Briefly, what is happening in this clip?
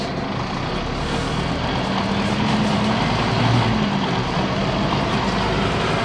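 Scania CN270UB city bus heard from inside the passenger cabin while under way: its 270 hp Scania DC9 diesel engine pulls through a ZF 6HP592C six-speed automatic gearbox. The engine note climbs and drops a few times as the gearbox shifts, over steady running noise.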